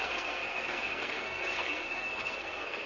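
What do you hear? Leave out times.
A pair of Class 20 diesel locomotives passing with their English Electric engines running and a steady high-pitched whistle over them. Their wheels clatter over rail joints.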